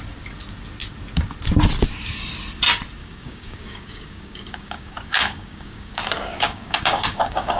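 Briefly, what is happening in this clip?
Marbles rolling and clattering along a plastic marble run and its steel rails: irregular runs of rapid clicks and rattles.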